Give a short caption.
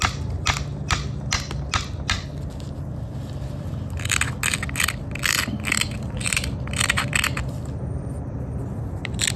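Knapping tools working the edge of a rhyolite preform: scattered sharp clicks.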